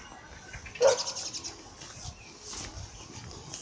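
A brief animal call about a second in, with faint high bird chirping after it and later on.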